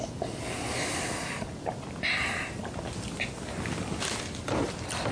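Leftover cereal milk being drunk from a glass bowl, with soft breaths in the first half. Then a few knocks on a wooden table as things are set down, the last one, near the end, the loudest.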